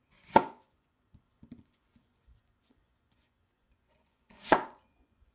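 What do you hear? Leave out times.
Large kitchen knife chopping down through a peeled whole onion onto a wooden cutting board.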